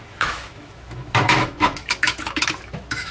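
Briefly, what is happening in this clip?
Stir-frying fish cake strips in a square nonstick pan: wooden chopsticks click and scrape against the pan over a steady hum.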